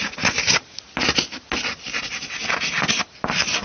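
A marker pen drawing in short, scratchy strokes, several in a row with brief pauses between them.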